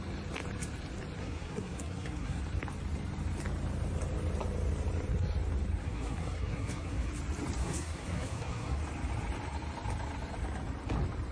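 Low, steady rumble of car engines running nearby, with scattered small clicks and a loud knock near the end.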